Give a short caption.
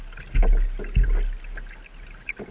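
Kayak paddling on calm water: paddle blades dipping and splashing.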